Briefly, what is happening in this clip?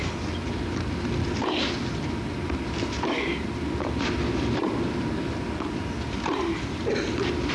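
Tennis ball being hit back and forth with rackets in a baseline rally.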